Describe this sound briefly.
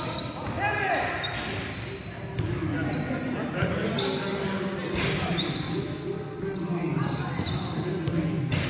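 Basketball game on a sports-hall floor: a basketball bouncing, sneakers squeaking in short high chirps again and again, and players calling out, all ringing in the hall.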